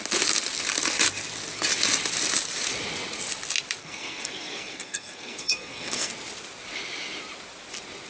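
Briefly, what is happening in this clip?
Cling film and masking tape being peeled off a freshly painted diecast toy model and crumpled, in irregular crinkling and tearing rustles.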